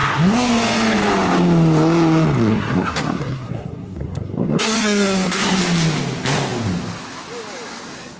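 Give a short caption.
Turbocharged four-cylinder rally cars at full attack, engines revving hard with the pitch falling and climbing again through gear changes and braking, with tyre squeal.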